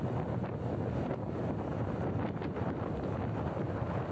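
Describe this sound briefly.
Road travel heard from a moving vehicle.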